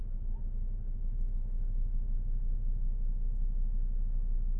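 Steady low rumble of a semi truck's diesel engine and drivetrain heard inside the cab, with a single sharp click near the end.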